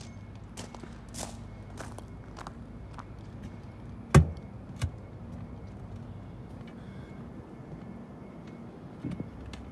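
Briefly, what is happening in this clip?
Footsteps on a concrete walkway over a steady low background hum, with scattered light clicks.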